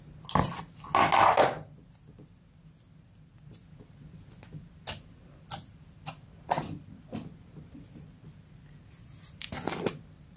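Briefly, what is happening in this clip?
Glossy slime being squeezed, stretched and tipped from a glass jar by hand.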